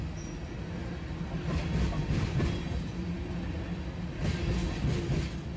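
Freight train rolling past with a steady low rumble and wheels clattering over the rail joints, loudest about halfway through and again near the end.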